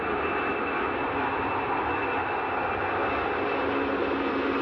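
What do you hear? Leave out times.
Boeing 747-400 freighter's four GE CF6-80C2 turbofans at takeoff thrust, growing steadily louder as the jet rolls toward and lifts off, with a high fan whine over the jet roar.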